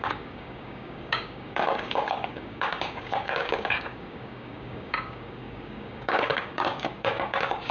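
Metal spoon scraping and clicking against dishes while spreading thick tomato sauce, in short irregular bursts with quiet gaps between.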